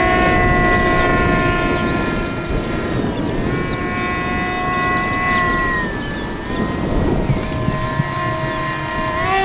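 Twin brushless electric motors and propellers of a HEE WING T-1 Ranger RC wing whining steadily in flight, with the pitch stepping up about three seconds in, back down a few seconds later, and up again near the end.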